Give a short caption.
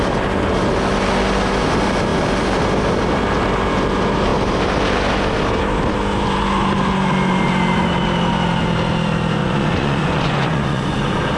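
Yamaha R25 parallel-twin engine running steadily under way.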